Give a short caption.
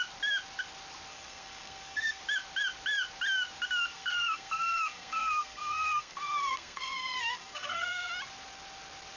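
A month-old puppy whimpering: strings of short, high-pitched whines.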